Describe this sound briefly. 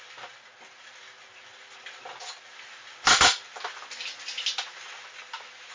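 Intermittent sharp clacks and knocks, about a dozen of them spread irregularly, from tools and clamps being handled on MDF boards during woodworking, with no steady drill motor running.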